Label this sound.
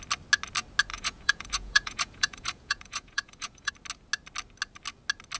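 watch ticking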